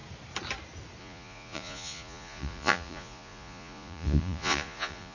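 Fingers working chopped dill and salt in a plastic tub: soft rustling with a few sharp clicks, and a dull bump about four seconds in.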